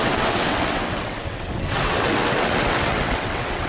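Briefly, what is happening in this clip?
Wind buffeting the microphone over small waves washing on the shore.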